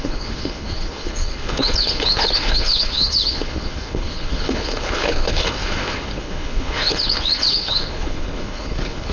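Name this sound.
knife carving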